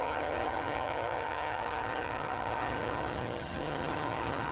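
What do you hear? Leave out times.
Loaded coal train's hopper cars rolling past with a steady rumble and clatter of wheels on rail.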